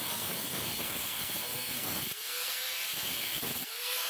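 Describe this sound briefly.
Angle grinder with a cutting wheel cutting through 1/8-inch steel flat bar, a steady grinding noise.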